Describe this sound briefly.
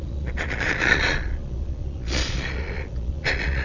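A person breathing heavily: four short, gasping breaths.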